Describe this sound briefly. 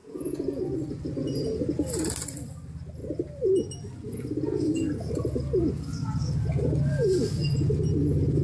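Domestic pigeons cooing, low wavering coos one after another, broken by a few brief bursts of noise.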